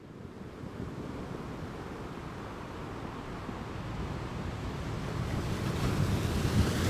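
Ocean waves surging in, a steady rushing that builds over several seconds to a peak near the end, then begins to ease off.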